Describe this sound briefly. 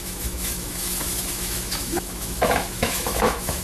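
Silicone spatula stirring and scraping thick soap batter in a plastic pitcher.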